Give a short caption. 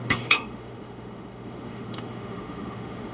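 A metal ladle clinking and scraping against a pot and plastic containers as ragu is dished out, in a few scattered bursts over a steady low hum.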